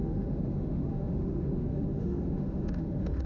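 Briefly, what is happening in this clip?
Cabin noise of a Boeing 737-400 taxiing, its CFM56 turbofans at low power: a steady rumble with a hum in it, with a few light knocks and rattles here and there.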